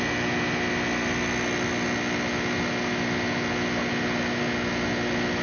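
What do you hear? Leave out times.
Steady electrical hum with several fixed tones over a faint hiss, unchanging throughout.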